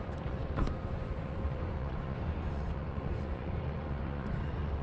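Steady low outdoor rumble with a faint steady hum, and one short click a little under a second in.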